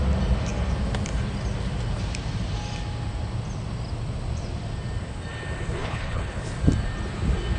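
Distant CN GP9RM diesel locomotives running, heard as a steady low rumble, with a single sharp click about six and a half seconds in.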